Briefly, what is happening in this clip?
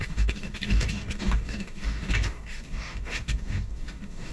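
Small screws being driven with a hand hex driver into the plastic rear bulkhead and shock tower of an RC truck kit: scattered light clicks and scrapes of tool and parts being handled.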